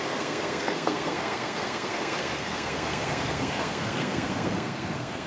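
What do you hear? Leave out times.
Type 25Z passenger coaches of a through train rolling past, a steady rushing rumble of wheels on rail.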